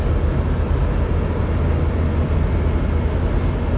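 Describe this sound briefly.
Volvo EC210B LC crawler excavator's diesel engine running steadily under hydraulic load while digging and swinging.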